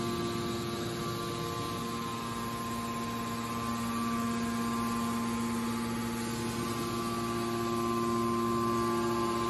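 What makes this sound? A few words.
hydraulic pump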